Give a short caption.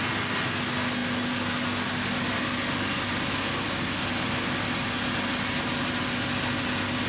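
An atta chakki flour mill powered by a 15 hp electric motor, running continuously. It makes a steady, unbroken machine drone with a hiss of air through the cyclone and pipes.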